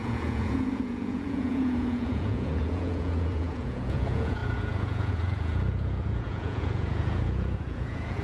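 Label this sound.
car engine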